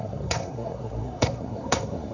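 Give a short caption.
Hand hammer striking a red-hot forge-welded damascus billet of bandsaw blade and pallet strap on a 55 lb steel anvil.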